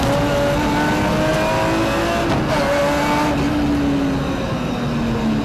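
BMW rally car's engine heard from inside the cabin, revving hard under acceleration: the pitch climbs, dips briefly about two and a half seconds in and climbs again, then falls away over the last two seconds as the revs drop.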